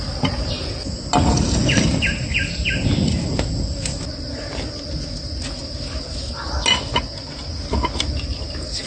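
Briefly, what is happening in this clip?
Knife chopping on a wooden board.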